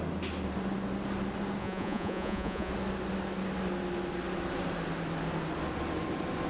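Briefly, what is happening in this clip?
Interior ride sound of a New Flyer XN40 Xcelsior CNG bus under way: its Cummins ISL-G inline-six natural-gas engine and ZF Ecolife transmission hum steadily.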